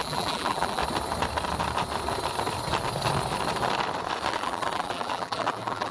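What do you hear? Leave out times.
A 16mm-scale garden-railway train running along SM32 track, heard from on board: a steady rattle of wheels with many small clicks over the rail.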